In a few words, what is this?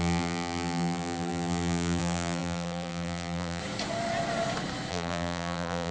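vehicle engine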